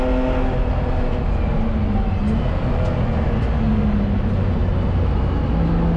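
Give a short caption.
Onboard sound of a BMW E30 race car's M20 inline-six engine at high revs on a straight. It drops in pitch as the car brakes and downshifts for a slow corner.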